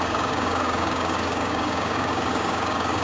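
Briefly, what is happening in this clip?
Super 8 film projector running steadily, a continuous mechanical whir and clatter with a constant hum.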